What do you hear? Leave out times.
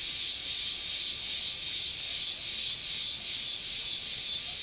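High-pitched chorus of insects from the rainforest.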